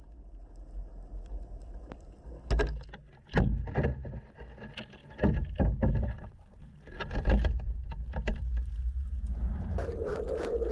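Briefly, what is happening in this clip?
Muffled underwater rumble from an action camera in its housing on a fishing line with a descending device, with scattered clicks and knocks from the rig against the housing.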